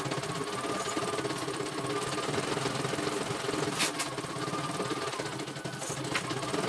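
CNY E900 computerised embroidery machine stitching a design, its needle running at a steady, rapid pace as the hoop moves. A sharp click comes about three and a half seconds in, and a fainter one later.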